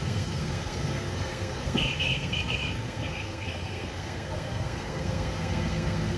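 Chapli kabab patties deep-frying in a large pan of oil: a steady sizzle, over the constant drone of an idling engine. A brief high twittering sound comes about one and a half seconds in.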